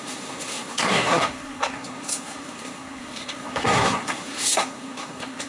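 Handling noises of carpentry work: a few short knocks and scrapes, the loudest a little after a second in, over a steady low hum.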